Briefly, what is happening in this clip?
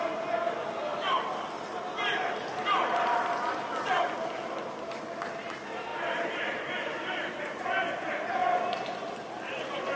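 Indistinct shouting of coaches and players running a football workout drill in a large indoor practice hall, voices calling over one another, with a few sharp hits or claps among them.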